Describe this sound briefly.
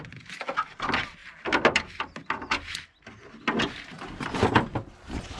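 A tent being pitched.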